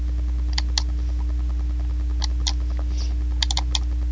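A few sharp computer keyboard clicks: a pair about a second in, another pair midway, and a quick run of four near the end, over a steady low electrical hum.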